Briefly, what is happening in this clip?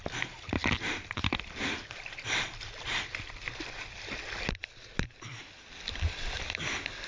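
Water splashing and sloshing against a surfboard and the waterproof housing of the action camera mounted on it, broken by frequent sharp knocks and bumps as the board moves through the water.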